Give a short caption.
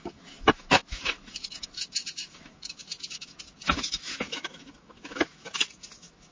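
Small metal parts handled in assembly.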